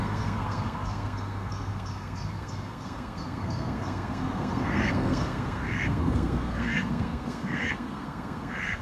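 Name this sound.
duck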